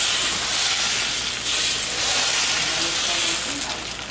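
Semolina baghrir batter sizzling on a hot electric griddle as it is poured and spread into a round. The hiss rises and falls as the batter spreads, easing off a little near the end.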